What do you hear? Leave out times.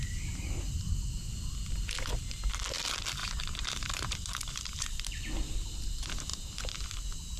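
Insects chirping steadily in the forest, under a low rumble.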